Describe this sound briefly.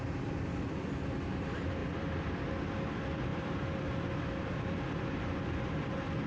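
Steady running noise inside a Detroit People Mover car on its elevated guideway.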